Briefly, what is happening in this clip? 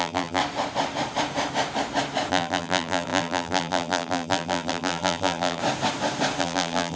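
Furness Railway No. 20, an 1863 Sharp Stewart steam locomotive, chuffing at a quick, even beat as it works towards and past, hauling coaches.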